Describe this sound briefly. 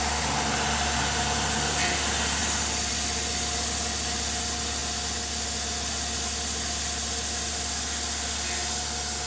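Tormach PCNC 1100 CNC mill slotting 6061 aluminum with a quarter-inch four-flute roughing end mill at 5,100 RPM: a steady cutting tone over a low spindle hum and the hiss of the mist coolant spray.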